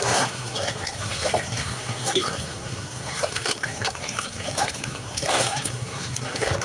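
Shallow seawater trickling and sloshing softly around someone wading through it, with irregular light splashes.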